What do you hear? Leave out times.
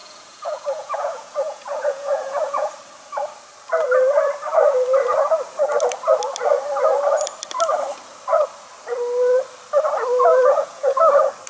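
A pack of fox-hunting hounds baying in the distance on the chase, a near-continuous chorus of short, overlapping yelps with brief lulls.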